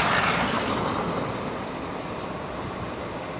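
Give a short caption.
A road vehicle passing close by.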